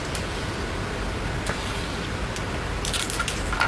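Go stones clicking against a wooden board and each other as they are cleared and set down: a few scattered faint clicks, then a quick run of clicks near the end, over a steady hiss.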